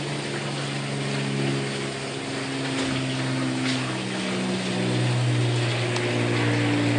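A motor running, its hum shifting in pitch every second or two, over a constant hiss.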